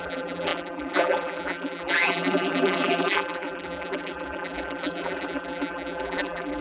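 Millport 2S vertical milling machine head: clicks and clunks from its controls as it is switched to low gear, then the spindle motor spinning up with a rising whine about one and a half seconds in. The spindle then runs steadily in low gear over a constant hum.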